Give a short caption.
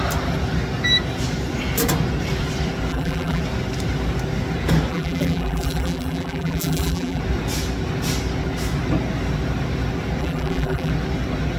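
Steady low machinery hum with a few steady tones in it, broken by a scattering of sharp clicks and knocks.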